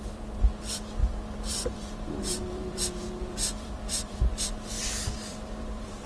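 Felt-tip marker pen scratching across sketch paper in a dozen or so short hatching strokes, about two a second.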